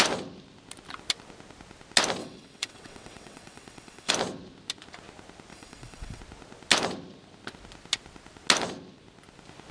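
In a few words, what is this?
rifle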